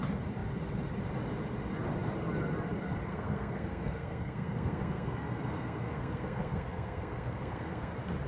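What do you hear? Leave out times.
Kintetsu 2000 series electric train heard from inside the car while it gathers speed: a whine from the motors and gears climbs slowly in pitch over the rumble of the wheels, and it grows louder as the train speeds up.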